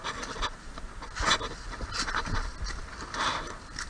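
Footsteps crunching through dry fallen leaves and twigs: irregular crunches, about one a second.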